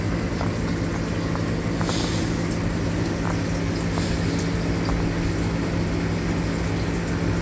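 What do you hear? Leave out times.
Reef aquarium equipment running: a steady low hum of pumps with water flowing and trickling, and a few faint brief ticks.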